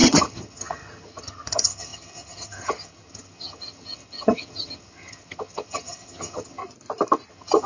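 Pigeon wings flapping in a loud flurry close by for under a second at the start, then scattered light taps and scuffles of pigeons pecking grain off the loft floor.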